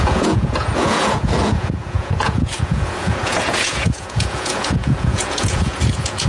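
Experimental noise track built from rubbing and scraping sounds: a dense scraping noise for about two seconds, then scattered, irregular clicks and knocks.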